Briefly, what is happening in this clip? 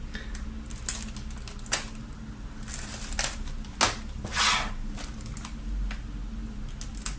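A knife working the plastic shrink-wrap film off CD jewel cases: short scratchy swipes of the blade across the film, with sharp plastic clicks and taps from the hard cases being handled.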